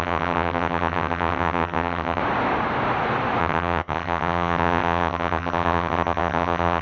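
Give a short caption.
Steady noise of freeway traffic, the tyres and engines of many passing cars.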